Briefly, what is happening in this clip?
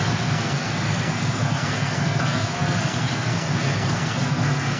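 Steady, unchanging rumbling noise with a hiss above it and no beat or tune: the background noise bed of a subliminal audio track.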